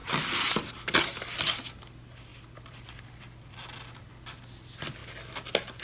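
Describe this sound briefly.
Card stock paper rustling, scraping and crinkling as folded paper pieces are handled and pressed together, with small taps and clicks.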